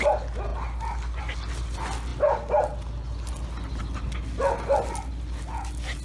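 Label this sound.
dog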